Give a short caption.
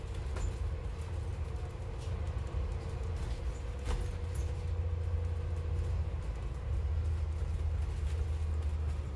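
Scania N280UD double-decker bus with its Scania DC09 CNG engine and Voith automatic gearbox, heard from the upper deck.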